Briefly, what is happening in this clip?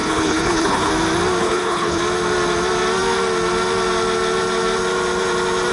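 Motors and propellers of a 230-size FPV mini quadcopter in flight, heard close up from its onboard camera: a steady, loud buzzing whine whose pitch dips and rises slightly as the throttle changes.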